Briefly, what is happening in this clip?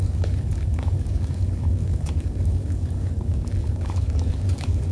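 A spoon scraping thick muffin batter out of a cup into foil pans: soft wet scrapes and scattered faint clicks, over a steady low rumble.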